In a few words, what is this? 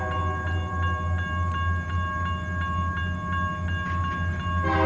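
train horn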